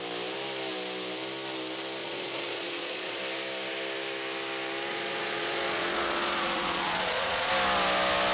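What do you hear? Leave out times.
Mini rod pulling tractor's engine revving up as it launches.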